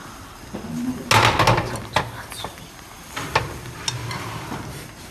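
Frying pan set down with a clatter of knocks onto the metal pan supports of a portable butane stove, followed by a few light taps of chopsticks against the pan as an omelette is rolled.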